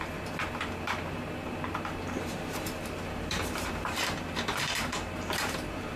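Scattered light clicks and taps as a SATA cable and its plastic connector are handled and routed inside a sheet-metal PC case, with a cluster of taps a little past the middle. A faint steady hum sits underneath.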